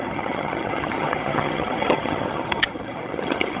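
Steady rush of a river, with a few sharp plastic clicks and knocks as fly boxes are snapped shut and handled; the loudest click comes about two seconds in and another just before three seconds.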